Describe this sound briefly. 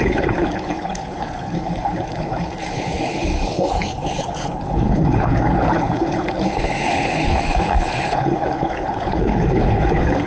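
Scuba regulator breathing heard underwater.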